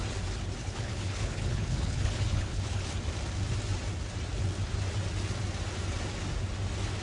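Heavy rain hitting a car and tyres running through standing water on a flooded road, with a steady low rumble from the car, heard from inside the cabin.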